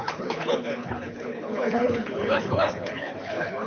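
Several people talking at once: overlapping chatter of voices in a room.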